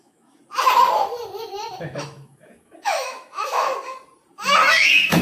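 A baby laughing in three bursts, with short pauses between them.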